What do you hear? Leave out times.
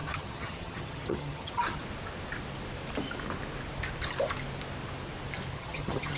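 Water sloshing and splashing in a small plastic paddling pool as a dog wades in it and pushes a Boomer Ball around.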